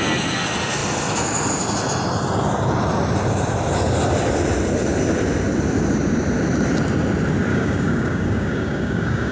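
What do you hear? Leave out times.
Airbus A320-200 jet engines at takeoff thrust: a steady whine as the airliner rolls down the runway.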